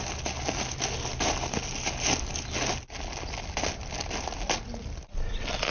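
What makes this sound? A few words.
plastic bag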